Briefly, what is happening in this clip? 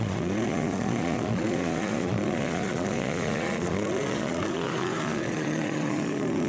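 Lifted mud ATV's engine revving hard over and over.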